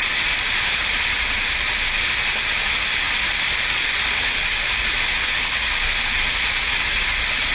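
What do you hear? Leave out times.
Small waterfall pouring into a rocky plunge pool: a steady hiss of falling water.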